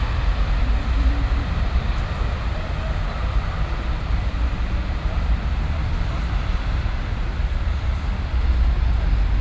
Löhrrondell, square, Koblenz, Deutschland - Löhrrondell 6
Binaural recording of the square. Sixth of several recordings to describe the square acoustically. Rainy street, shop window talk.